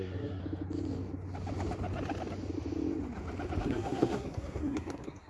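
Domestic pigeons cooing, several low calls overlapping.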